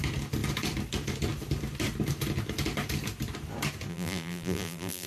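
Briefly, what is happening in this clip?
Screwdriver driving a small Torx 8 screw into an airsoft rifle's version 3 gearbox shell: a run of light, irregular clicks and ticks from the driver and parts against the shell.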